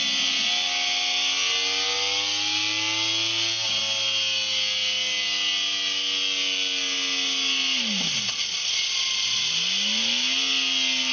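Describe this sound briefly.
Yamaha YZF-R1 crossplane inline-four engine and exhaust pulling hard through the gears.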